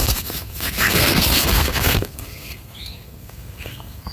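Tent fabric rustling and brushing under a hand close by for about two seconds, then dying down to faint sounds.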